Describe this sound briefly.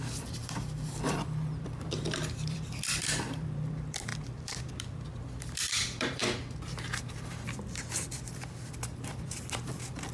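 Paper and packaging being handled: irregular rustling and sharp clicks from a 2018 calendar mounted on a clipboard.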